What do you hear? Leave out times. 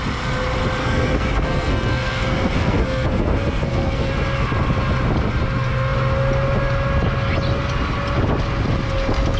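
New Holland T7.315 tractor's six-cylinder diesel engine running steadily under load as it pulls a seven-furrow plough through the soil, with a held whine above the engine note.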